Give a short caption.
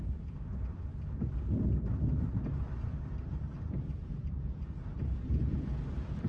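Vehicle noise in heavy rain.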